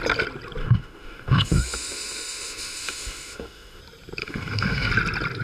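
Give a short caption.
Scuba regulator breathing underwater.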